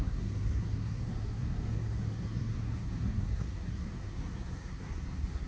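Car engine and road noise heard from inside the cabin while driving, a steady low rumble with an even hum whose note changes about halfway through.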